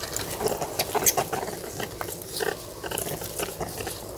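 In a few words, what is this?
monkeys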